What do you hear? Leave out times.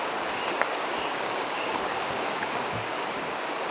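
Tohickon Creek running shallow over rocks and riffles.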